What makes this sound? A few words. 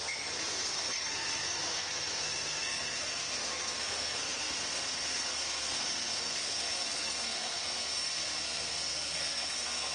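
freight train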